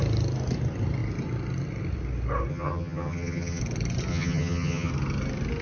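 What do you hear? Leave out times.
Road traffic: car engines running as vehicles pass close by.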